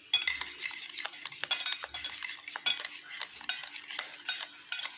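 Wire whisk beating a thin egg-and-sugar batter in a metal bowl: a fast, continuous run of clinks and scrapes as the wires strike the bowl, starting under half a second in.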